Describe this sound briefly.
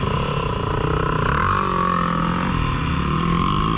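Yamaha WR450F dirt bike's single-cylinder four-stroke engine heard from on board while riding, rising and falling in pitch as the throttle is worked, with rumble and scattered knocks from the trail.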